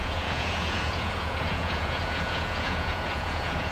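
An approaching EMD SD40-2 diesel-electric locomotive, its 16-cylinder two-stroke diesel heard as a steady, distant rumble.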